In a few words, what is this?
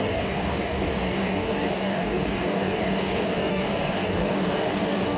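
weld cleaning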